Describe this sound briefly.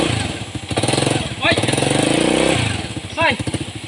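Small step-through motorcycle engine working hard up a steep dirt slope, growing steadily louder as it approaches.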